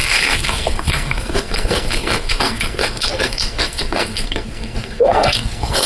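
Close-miked wet chewing and lip-smacking, with many quick mouth clicks, as a person eats braised pork knuckle and sweet potato. About five seconds in comes a louder, noisier bite and suck into the meat.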